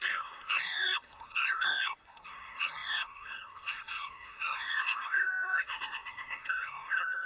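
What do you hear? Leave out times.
Glaucous gull calling: a long run of repeated high calls, each falling in pitch.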